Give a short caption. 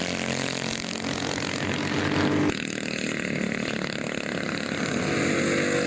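Racing karts' small engines running at speed, their pitch rising and falling as karts pass and work through the corners.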